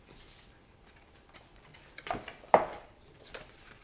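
Cardboard packaging being handled by hand: mostly quiet, with two sharp knocks a little past the middle, the second the loudest, and a few faint clicks after.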